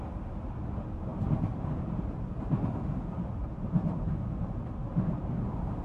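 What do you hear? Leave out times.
Running sound of a JR Kyushu 305 series electric train heard inside a motor car.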